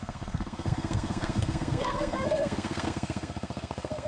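Motorcycle engine idling with a rapid, even pulse. A person's voice is heard briefly about halfway through.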